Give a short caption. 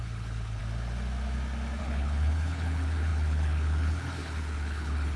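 A four-wheel-drive ute's engine idling low.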